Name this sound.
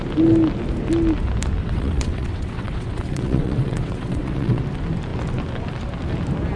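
thunderstorm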